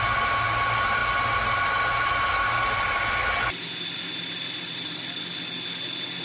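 Metal lathe running while it cuts a white plastic workpiece: a steady machine whine with a low rumble, which changes abruptly a little past halfway to a higher, thinner whine without the rumble.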